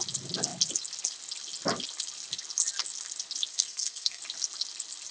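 Sugar-rubbed salmon fillets sizzling in oil in a nonstick grill pan: a steady hiss with small crackles and pops, and one brief knock about two seconds in.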